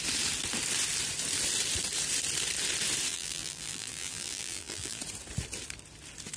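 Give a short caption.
Dry fallen leaves rustling and crackling as a hand pushes through the leaf litter and pulls up a porcini mushroom.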